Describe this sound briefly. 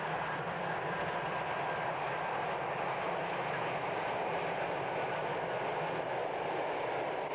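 Class 01.10 three-cylinder steam locomotive hauling a passenger train under load.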